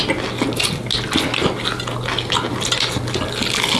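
Two people eating breaded fried chicken drumsticks: chewing and lip-smacking in a quick, irregular run of small wet clicks.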